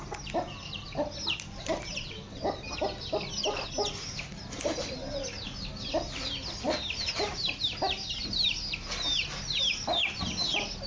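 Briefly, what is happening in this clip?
Chicks peeping without pause, a dense run of short, high, falling chirps, over hens and roosters clucking lower down.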